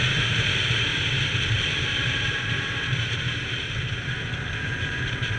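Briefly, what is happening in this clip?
ATV engine running at cruising speed, mixed with tyre noise on a gravel road and wind rush. The engine note drifts slightly up and down.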